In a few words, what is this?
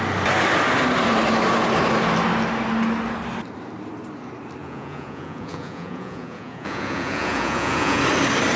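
truck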